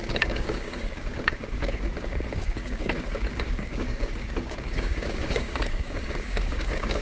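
Mountain bike riding fast down a dirt singletrack, heard on an action camera's microphone: a loud, steady rumble of tyres and wind buffeting the mic, with frequent sharp, irregular clicks and rattles from the bike over rough ground.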